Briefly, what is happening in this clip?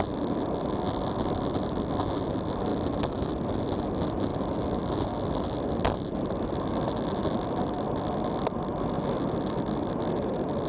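Steady rush of wind over an action camera's microphone on a road bike coasting downhill at about 45 km/h, mixed with road noise from the tyres. A few brief knocks come through.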